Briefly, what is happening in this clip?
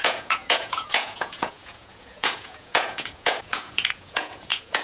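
Handmade cleaver, forged from a disc-plough blade, chopping a green bamboo pole on a wooden block.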